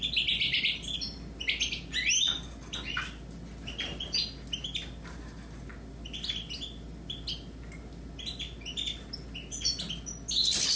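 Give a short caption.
Caged goldfinches and Raza Española canaries singing: runs of bright, fast twittering phrases broken by short pauses.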